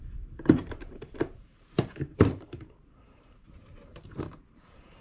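Hard plastic case and fishfinder mount being handled: a quick series of knocks and clicks in the first half, then a softer knock later.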